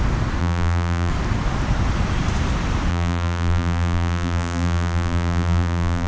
Pasiliai, Lithuania, breathing of european bison
the biggest wild animal in Europe: european bison. the beast is sniffing my microphones
Panevėžio apskritis, Lietuva, 14 March 2020, 13:15